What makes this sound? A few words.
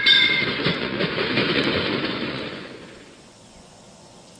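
train horn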